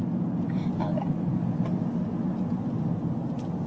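Steady road and engine rumble inside the cabin of a moving car, with a brief faint voice about a second in.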